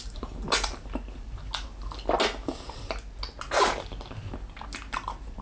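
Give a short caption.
Close-miked eating sounds: wet chewing and lip smacks.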